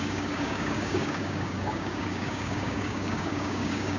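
Small boat's outboard motor running steadily, a low even hum under a constant rushing hiss.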